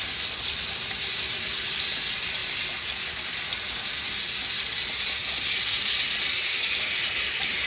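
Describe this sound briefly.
Water pouring from an open brass ball valve into a plastic bucket, a steady splashing stream that swells louder a few times; it is water drained off the bottom of a crane's gear oil sump.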